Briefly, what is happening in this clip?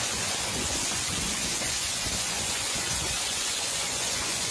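Heavy rain mixed with hail pouring down in a thunderstorm, a steady dense hiss that does not let up.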